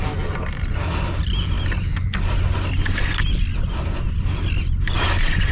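A fishing reel being cranked against a hooked fish, the rod bent hard under load. A few sharp clicks sound over a steady low rumble of wind on the microphone.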